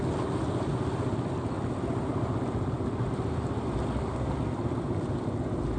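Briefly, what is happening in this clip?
Wooden fishing boat's inboard engine running steadily as it approaches, with the wash of the sea and some wind on the microphone.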